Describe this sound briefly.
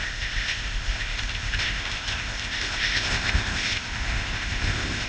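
Kiteboard skimming across the lake at speed: a steady rush of water and spray.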